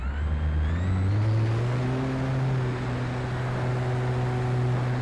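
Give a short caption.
E-flite Turbo Timber's electric motor and propeller heard from the onboard camera, with air noise.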